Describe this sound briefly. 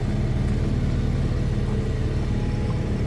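Motorboat engine running steadily while the boat cruises, a constant low hum with no change in pitch.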